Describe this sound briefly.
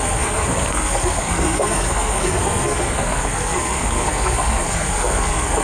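Water running steadily through a roadside culvert, a constant trickling rush.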